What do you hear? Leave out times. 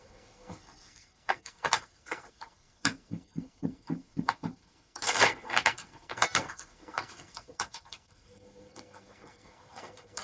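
Hands handling parts inside an open desktop computer case.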